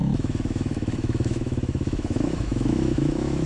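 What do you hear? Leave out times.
Dirt bike engine running under load on a trail ride.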